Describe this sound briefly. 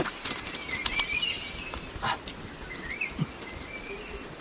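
Forest ambience: a steady high-pitched insect drone under birds chirping again and again, with the rustle and crackle of leafy branches and dry leaf litter being handled close by.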